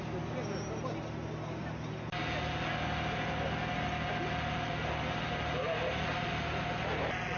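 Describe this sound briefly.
An engine running steadily under people's voices.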